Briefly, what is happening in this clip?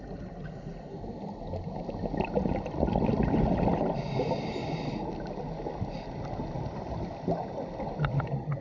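Scuba diver's open-circuit regulator heard underwater.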